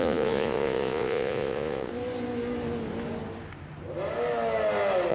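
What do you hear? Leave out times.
Sport motorcycle engines accelerating hard in several short takes. The engine pitch climbs steadily.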